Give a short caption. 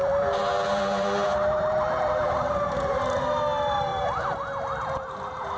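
Several emergency-vehicle sirens sounding at once, long rising and falling wails overlapping with faster yelping warbles.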